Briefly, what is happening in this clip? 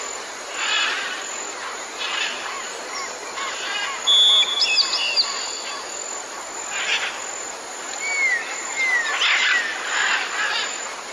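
Wild birds calling and singing: a scatter of short chirps, slurred whistled notes and brief trills, over a steady background hiss.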